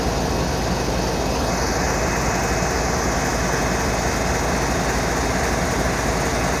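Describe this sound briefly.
CSX GE ES44AC-H diesel locomotive running close by as it pulls a freight train away: a loud, steady engine drone with train noise.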